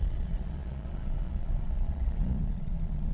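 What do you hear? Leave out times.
Onboard sound of a Jaguar F-Type driven at low speed.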